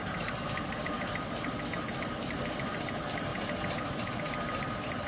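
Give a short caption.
XY-GU-20A box-drawing facial tissue folding machine running: a steady mechanical hum with a faint whine.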